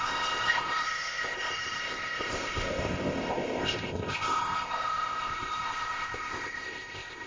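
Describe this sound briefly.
Sandblasting gun blasting grit at a motorcycle engine's cases.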